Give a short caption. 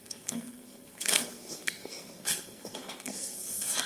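A child chewing and eating chicken nuggets and fries, with a string of irregular crisp crunches and mouth clicks.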